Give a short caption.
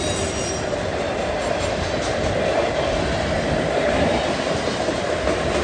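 Freight cars rolling past in a curve: a steady rumble of steel wheels on rail, with high-pitched wheel flange squeal coming and going.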